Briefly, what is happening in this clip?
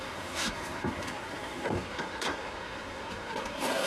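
Xpelair Taurus T10 desk fan overvolted from a microwave oven transformer at about 2,000 volts: a faint low hum with irregular sharp crackles and pops.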